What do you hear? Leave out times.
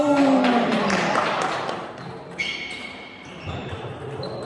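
Table tennis rallies: the ball pings and clicks off bats and table in quick exchanges, echoing in a large sports hall.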